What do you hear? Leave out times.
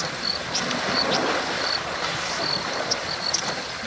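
African elephant bulls wrestling in a waterhole, water sloshing and splashing around their bodies.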